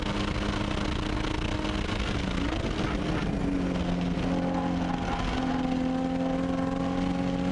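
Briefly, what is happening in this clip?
Nissan 350Z track car's V6 engine pulling hard under load as heard from inside the cabin, over steady road and wind noise.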